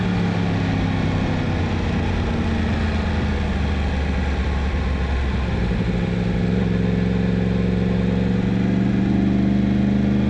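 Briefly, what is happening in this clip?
Yamaha MT-10's crossplane inline-four engine under way, its revs climbing and falling several times as the throttle is opened and rolled off.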